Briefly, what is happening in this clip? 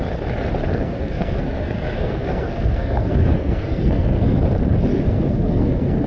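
Wind buffeting an action camera's microphone while a Mondraker Panzer fat bike rolls along a gravel track, its wide tyres crunching over the loose stones.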